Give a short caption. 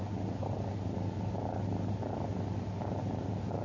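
Grey-and-white kitten purring faintly and steadily, held against the chest right by the microphone.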